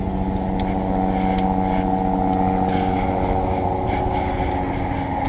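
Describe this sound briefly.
An engine running steadily.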